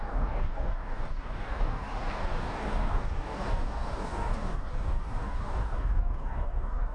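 Airbus A320's CFM56 jet engines at taxi power, a steady distant rush, with wind buffeting the microphone as a constant low rumble.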